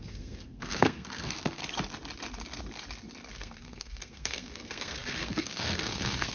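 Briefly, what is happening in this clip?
Clear plastic zip-lock packaging bags crinkling and rustling as they are handled and opened, with a couple of sharper snaps of the plastic.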